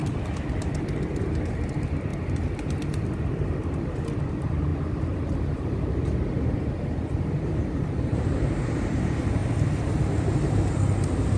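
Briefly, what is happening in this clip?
A large flock of feral pigeons feeding on scattered grain, cooing and pecking over a steady low rumble.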